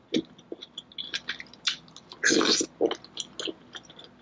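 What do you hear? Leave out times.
A person eating a spicy seafood boil close to the microphone: wet chewing with many quick mouth clicks and lip smacks.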